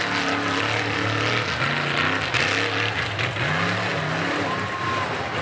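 Mega mud truck's engine revving hard through the mud bog pit, its pitch rising and falling again and again as the driver works the throttle.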